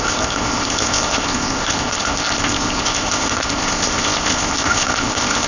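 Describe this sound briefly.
Thin plastic bag wrapping crackling and rustling in irregular bursts as it is cut and pulled off a parcel by hand, over a faint steady hum.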